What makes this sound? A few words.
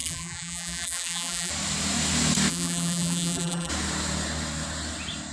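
switch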